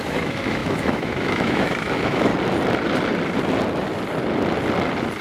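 Steady wind buffeting the microphone aboard a sailboat heeled under sail, with water rushing along the hull.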